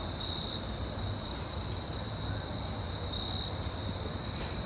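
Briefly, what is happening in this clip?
Steady chorus of insects, a continuous high trill, over a faint low rumble.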